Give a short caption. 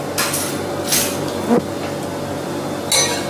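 Metal tongs and a metal spoon knocking and clinking against a stainless steel stockpot and a ceramic bowl.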